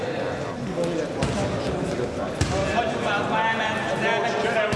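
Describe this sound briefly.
Voices chattering in an echoing sports hall, with a futsal ball bouncing and knocking on the wooden floor several times.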